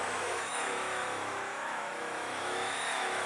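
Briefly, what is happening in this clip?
Corded rotary polisher with a foam pad and buffing compound running at high speed against a sanded metal truck hood, its motor whine wavering as the pad is pushed and moved.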